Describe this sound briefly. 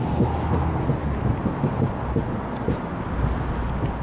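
Electric skateboard rolling along a concrete sidewalk.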